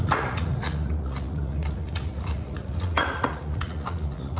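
Someone eating: utensils clicking and clinking against a dish several times, with chewing, over a steady low hum.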